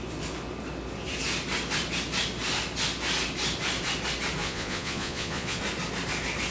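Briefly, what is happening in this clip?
Paintbrush scrubbing acrylic paint onto canvas in quick back-and-forth strokes.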